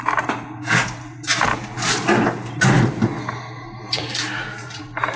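Scattered knocks, bumps and rustles of a handheld camera being handled and carried around a metal electrical enclosure, the loudest bump about two and a half seconds in, over a faint steady low hum.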